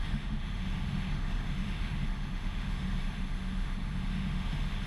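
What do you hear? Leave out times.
Harley-Davidson Dyna Fat Bob's V-twin engine running steadily at highway speed, mixed with wind and road noise.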